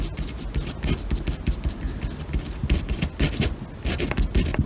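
Pen writing on paper: faint, irregular scratching strokes as a word is printed in capital letters.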